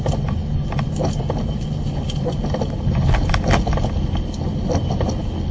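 Steady low rumble of a car driving on a wet road, heard from inside the car through a dashcam, with many short, sharp ticks scattered through it.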